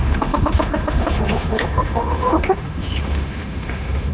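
Chickens clucking softly: a quick run of short clucks about half a second in, then a few drawn-out, wavering calls.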